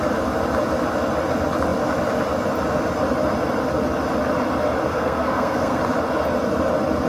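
GSI Java Mill hand-cranked ceramic burr grinder crunching whole coffee beans as the crank is turned, over the steady rush of a canister stove burner heating water.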